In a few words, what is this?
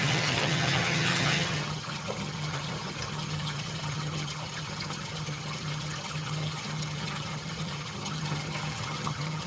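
bath tap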